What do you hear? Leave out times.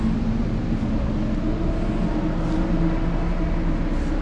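Steady low droning hum with a rumble beneath it, the continuous background noise of a large hall, with no distinct event.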